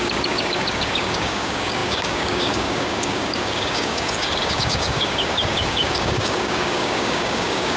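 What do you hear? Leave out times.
Steady outdoor hiss of wind and rippling river water.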